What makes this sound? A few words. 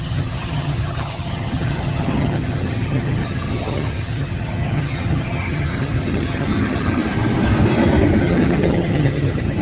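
freight train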